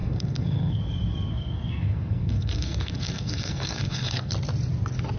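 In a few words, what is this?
candy wrapper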